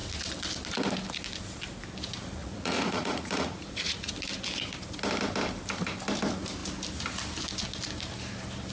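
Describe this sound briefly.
Papillon puppies and a border collie scuffling in play on a rug: faint rustling, scratching and clicking in short spells.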